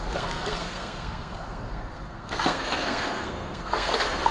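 Water sloshing and splashing, with two louder rushing surges about two and a half and four seconds in.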